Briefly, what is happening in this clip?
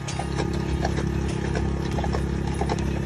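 Horse-drawn wagon on the move: hooves clip-clopping and the wagon rattling and clicking, over a steady low rumble and hum.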